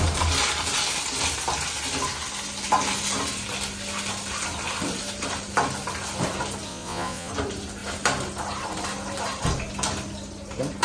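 Food frying in oil in a frying pan on a gas stove, a steady sizzle, while a metal spoon stirs and now and then clinks against the pan, five or so sharp clicks in all.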